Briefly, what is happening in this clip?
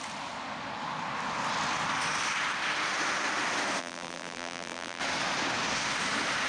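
Vehicles, among them a lorry, driving through floodwater across a road, their tyres ploughing the water and throwing up heavy spray that comes down with a loud rushing splash.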